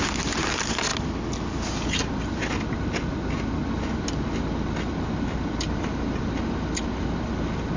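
Crunchy potato chips being chewed and the crisp packet crinkling: a dense run of crackling for about two seconds, then scattered single crunches. Under it is the low steady hum of a car engine running.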